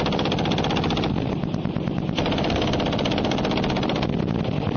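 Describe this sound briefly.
Sustained automatic machine-gun fire, the shots coming so fast they run together in one unbroken stream.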